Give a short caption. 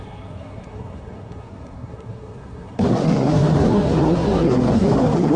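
A car passing on a snow-covered road, a low rumble of engine and tyres on snow.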